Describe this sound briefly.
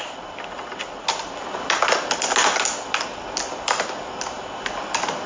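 Typing: irregular, quick clicks of keys or fingernails tapping, in uneven runs.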